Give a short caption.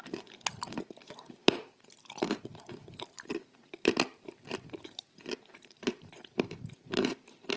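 Close-miked mouth sounds of eating a runny clay-and-water slurry off a spoon, wet and irregular.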